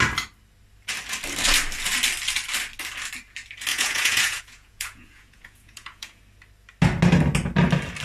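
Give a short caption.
A metal baking tray clattering and scraping as it is handled and slid into an oven. Scattered knocks come first.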